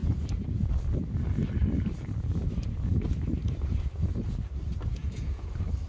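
Wind buffeting the microphone: a gusty low rumble.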